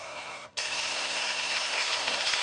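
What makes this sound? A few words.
cordless drill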